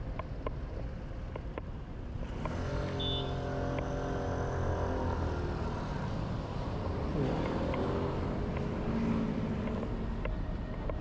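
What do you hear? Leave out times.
City road traffic: a steady rumble of passing motor vehicles.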